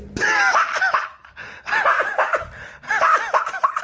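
High-pitched laughter in three short bursts, each a run of quick rising-and-falling "ha" sounds.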